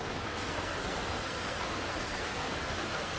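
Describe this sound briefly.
Steady rush of flowing water.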